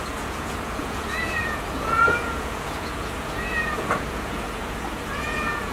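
A cat meowing in four short calls, spaced a second or two apart, with a couple of faint clicks between them.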